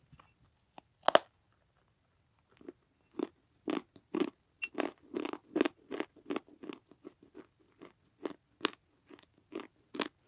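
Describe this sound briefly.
Teeth biting and chewing pieces of a fired terracotta clay saucer: rapid runs of sharp, brittle crunches in three bouts, with two short pauses between them.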